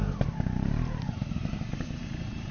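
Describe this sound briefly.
Trials motorcycle engine running close by at low revs.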